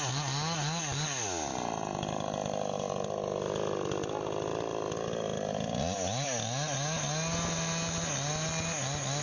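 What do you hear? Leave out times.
Two-stroke chainsaw running at high revs while cutting into a sengon tree trunk, its engine note dipping again and again as the chain bites into the wood.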